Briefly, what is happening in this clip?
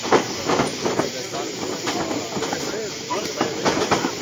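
Ringside crowd shouting and calling out over one another, with a few thumps.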